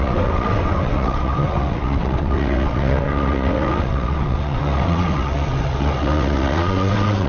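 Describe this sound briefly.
Two-stroke dirt bike engine being ridden hard, its revs rising and falling again and again as the throttle is worked.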